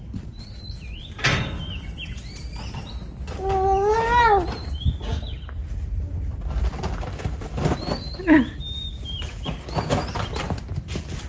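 Birds chirping and calling, with one louder drawn-out call that rises and then falls in pitch about three and a half seconds in. A few brief rustling sounds are mixed in.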